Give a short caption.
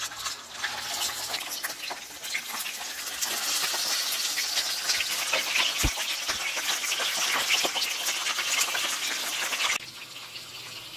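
Snapper pieces sizzling and crackling as they fry in hot oil in a frying pan, turned down low to fry slowly.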